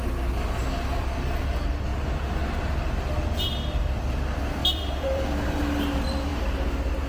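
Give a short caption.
Town street traffic: cars running and passing over a steady low rumble.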